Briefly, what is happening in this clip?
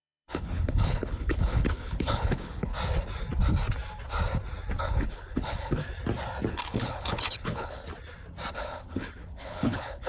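A man panting hard close to the microphone, short breaths following quickly one on another, with low rumble on the microphone.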